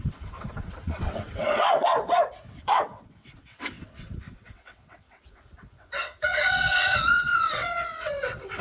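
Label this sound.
rooster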